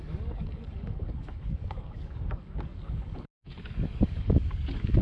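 Strong wind buffeting the microphone over choppy sea water slapping against a small plastic kayak, in uneven gusts. The sound drops out for an instant a little past halfway and comes back louder.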